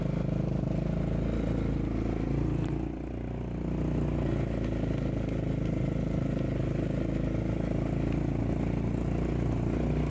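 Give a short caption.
An engine running steadily at a constant speed.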